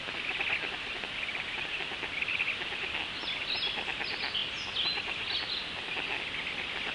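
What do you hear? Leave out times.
Forest birdsong.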